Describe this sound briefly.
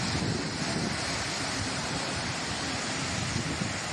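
Water pouring over the full length of a dam's spillway crest as a steady rushing wash, the reservoir full and overflowing after flood inflow.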